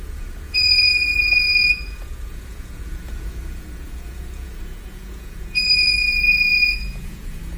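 CP Plus DVR's alarm buzzer sounding an event alarm: two long, high-pitched beeps, each just over a second long, about five seconds apart.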